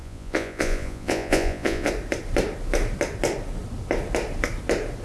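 Chalk tapping and scratching on a blackboard in quick short strokes as small gear teeth are drawn, making sharp clicks at about four a second.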